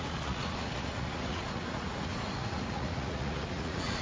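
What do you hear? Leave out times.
Caterpillar C13 diesel engine of a NABI 40-foot transit bus running, heard inside the cabin from the rear seats as a steady drone of engine and road noise.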